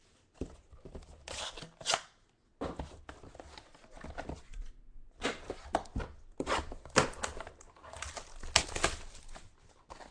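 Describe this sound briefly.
Packaging of a sealed trading-card box being torn open and crumpled by hand: irregular rips and crinkles, with short pauses.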